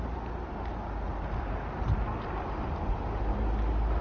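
Wind rumbling on the microphone of a handheld camera outdoors: a steady, unsteady low rumble with a faint hiss above it, and a soft bump about halfway through.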